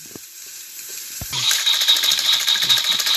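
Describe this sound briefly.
Plastic toy trains clicking and rattling as they are handled on the track.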